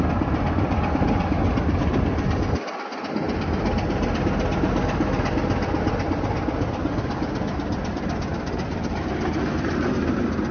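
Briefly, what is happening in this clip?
Diesel-hauled heritage train running on the line.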